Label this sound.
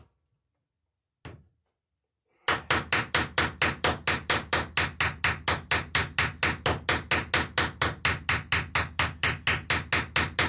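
hammer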